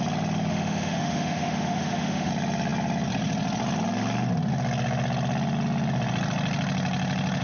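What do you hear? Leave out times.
Mud-bog pickup's engine running hard through open exhaust pipes as its tractor tires churn through deep mud, holding a steady high pitch.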